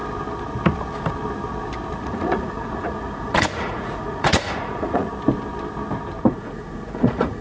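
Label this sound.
nail gun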